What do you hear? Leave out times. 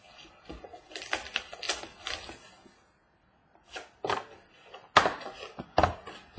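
Small cardboard card boxes handled and set down on a wooden table: a scattering of sharp taps and knocks.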